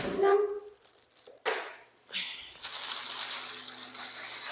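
Food sizzling in a hot frying pan on the stove, starting suddenly about two and a half seconds in, over a steady low hum.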